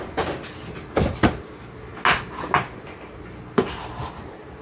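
Snap-on lid being pried off a plastic food-storage tub of granulated sugar: a series of sharp plastic clicks and knocks, the loudest a little over two seconds in. Near the end, a measuring cup is pushed into the sugar.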